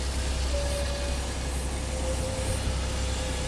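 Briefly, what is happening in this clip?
DC-class diesel-electric locomotive working a container train up a grade on a tight curve: a steady low engine drone under the rumble of the train, with thin high squeal tones from wheels on the curve coming and going.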